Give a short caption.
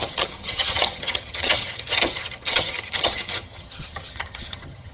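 Irregular metallic clicks and light knocks of a brass doorknob and deadbolt being handled and worked by hand, with some dull thumps against the door.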